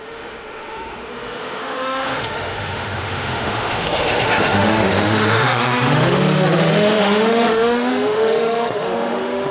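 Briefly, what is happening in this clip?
Rally1 hybrid rally cars at full speed on a tarmac stage, their engines' pitch climbing and dropping through gear changes.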